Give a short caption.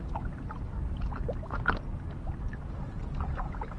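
Small waves lapping and splashing against shoreline rocks, a scatter of little splashes over a steady low rumble of wind on the microphone.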